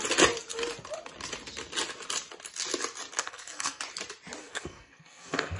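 Scissors snipping through a foil snack packet and the packet crinkling as it is handled and pulled open: a quick, irregular run of small clicks and rustles.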